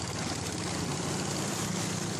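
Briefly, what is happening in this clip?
Long-tail boat engine running steadily on the river, a low hum with a noisy wash over it.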